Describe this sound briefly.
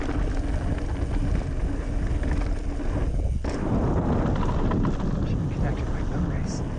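Mountain bike riding down a rough, rocky dirt trail, picked up by a rider-mounted camera: a steady noisy rush of tyre and trail rattle with a constant hum that drops out briefly several times.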